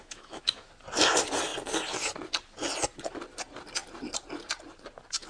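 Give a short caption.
Close-miked eating sounds: steady chewing and crunching with many small wet mouth clicks, broken by a few louder noisy stretches.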